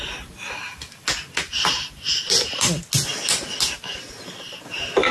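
A toddler clapping hands: a quick run of about eight light, faint claps.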